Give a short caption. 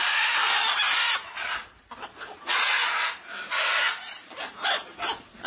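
A flock of scarlet macaws squawking: loud, harsh calls one after another, with short gaps between them.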